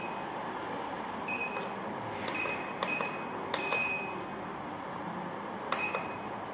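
Keypad beeps from the Daytech P400 coaster-pager transmitter as its buttons are pressed: about six short, high beeps, one a little longer about three and a half seconds in, over a faint hiss.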